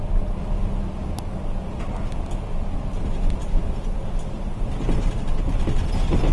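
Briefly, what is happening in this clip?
City bus driving along, heard from inside the cabin: a steady low engine and road rumble with scattered rattles and clicks from the bus body.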